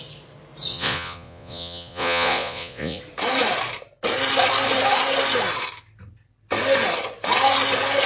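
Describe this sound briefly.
Sliced onions sizzling in hot oil in a steel pot while a spoon stirs and scrapes them.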